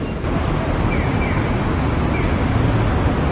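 Steady hum of busy road traffic below, with wind on the microphone. A few faint, short, high falling chirps come and go over it.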